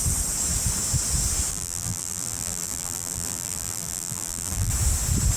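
Wind buffeting the microphone in gusts, with a steady high-pitched hiss under it. The gusts are strongest near the start and again near the end.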